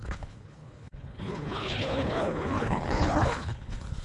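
Canvas and bedding rustling inside a swag: a couple of seconds of scratchy handling noise starting about one and a half seconds in.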